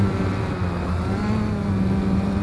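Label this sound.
quadcopter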